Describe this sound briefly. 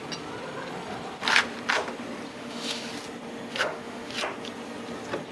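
Irregular sharp chops and knocks of a knife on a plastic cutting board as celery is trimmed, over a steady low hum.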